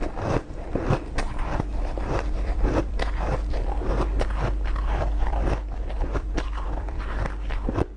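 Hard, frost-coated ice being chewed close to the microphone: a rapid, continuous run of sharp crunches and crackles.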